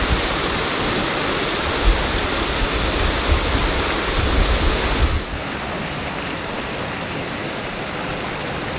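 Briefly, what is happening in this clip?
Water rushing over small waterfalls and stream cascades, a steady rush that jumps in level several times.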